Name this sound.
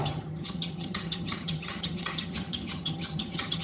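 scissors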